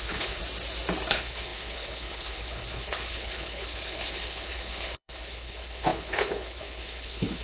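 Chopped onions frying in oil in a stainless steel pot: a steady sizzle with a few light clicks of utensils. The sound drops out for a moment about halfway, and near the end a wooden spoon stirs the onions and the sizzle grows louder.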